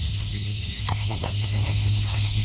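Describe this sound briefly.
Dog licking and chewing watermelon flesh.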